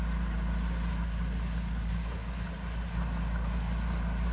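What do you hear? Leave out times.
Small Komatsu crawler bulldozer's diesel engine running steadily under load as it pushes soil with its blade.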